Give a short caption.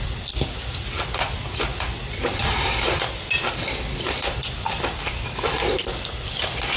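A person chewing a mouthful of sirloin steak and stir-fried vegetables: faint, irregular clicks and crunches, with a few louder clicks among them.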